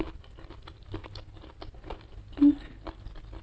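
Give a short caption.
Close-miked eating sounds: a person chewing and crunching food, with a steady run of moist mouth clicks and crackles.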